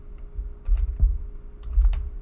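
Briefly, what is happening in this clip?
Computer keyboard typing: irregular keystroke clicks as a terminal command is entered, with a faint steady hum beneath.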